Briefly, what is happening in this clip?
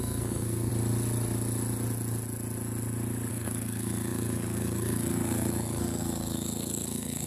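Troy-Bilt snowblower's gas engine running steadily.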